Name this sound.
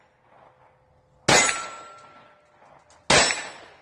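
pistol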